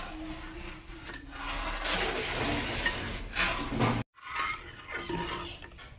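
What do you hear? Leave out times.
Metal ladle stirring a large metal pot of hot milk, scraping and clinking against the pot's bottom and sides in an irregular rhythm.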